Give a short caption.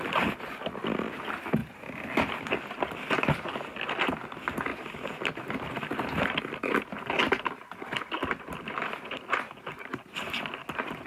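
A boxed dinosaur toy being unboxed: plastic and cardboard packaging rustling and crackling.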